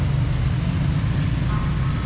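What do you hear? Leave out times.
Steady low rumble of city street traffic.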